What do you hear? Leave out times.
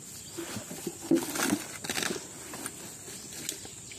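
Steady high-pitched drone of insects, with scattered soft rustles and clicks of leaves and handling near the microphone.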